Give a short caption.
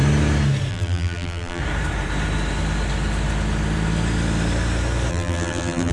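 Freightliner Classic XL's straight-piped diesel engine pulling under load, its note shifting as it runs through the gears.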